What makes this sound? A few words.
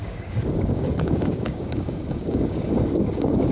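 motorboat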